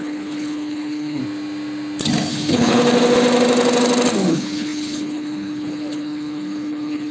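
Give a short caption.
Spin riveting machine humming steadily.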